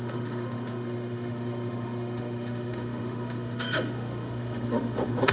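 Drill press running with a bimetal hole saw set in an aluminum disc: a steady motor hum. Sharp metallic clinks come about three and a half seconds in, and a cluster of louder knocks near the end.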